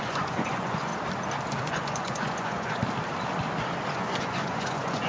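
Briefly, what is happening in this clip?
Dogs' paws running and scuffing over wood-chip mulch as they chase and play, heard as many small irregular ticks and crunches over a steady outdoor hiss.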